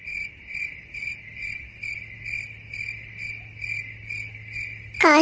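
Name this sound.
cricket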